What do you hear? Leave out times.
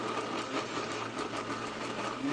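Countertop jug blender running steadily, grinding whole falsa berries with sugar and a little water into a purée.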